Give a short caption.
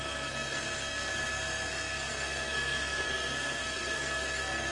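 Steady helicopter cabin noise: a constant low engine and rotor rumble with several steady whining tones over it, unchanged throughout.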